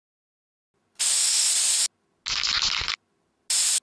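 Three short bursts of static-like hiss separated by dead silence. The middle burst is the loudest and rougher, reaching down into the bass.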